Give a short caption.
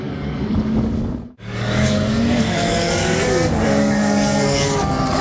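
Historic 1960s–70s sports-prototype race cars passing at racing speed, their engines revving up and down through gear changes.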